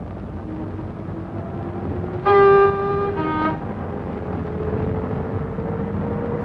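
A 1950s British diesel multiple unit pulling away from rest, its underfloor bus-type diesel engines rising steadily in pitch as the train accelerates. About two and a half seconds in, the horn sounds loudly: a longer blast, then a short, lower note.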